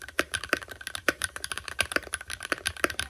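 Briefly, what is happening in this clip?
Fast typing on a compact mechanical keyboard.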